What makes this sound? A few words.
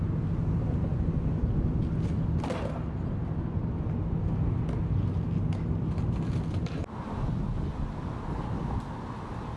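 vehicle engine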